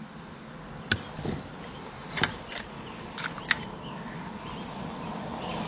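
A handful of light clicks and knocks, about five spread over the first four seconds, over a low steady rumble that slowly grows louder.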